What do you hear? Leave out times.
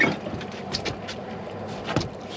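Boat engine idling steadily, with a few short sharp splashes and knocks as a shortnose sturgeon is grabbed by the tail at the side of the hull and lifted out.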